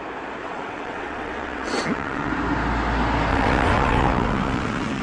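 A vehicle passing with a low rumble that swells to a peak about three and a half seconds in and then fades, with a single sharp click about one and a half seconds in.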